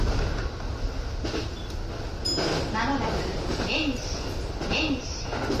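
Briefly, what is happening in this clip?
Keihin-Tohoku Line E233-series electric train running, heard from inside.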